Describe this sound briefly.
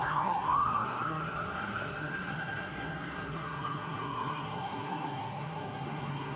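Emergency vehicle siren wailing, slowly rising and falling in pitch.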